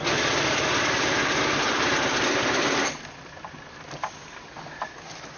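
Peugeot 306's 1.4 TU engine being turned over by the rolling car in a bump-start attempt, a loud, fast mechanical rattle for about three seconds that stops suddenly, followed by a few faint clicks. It does not start: the cam belt has snapped.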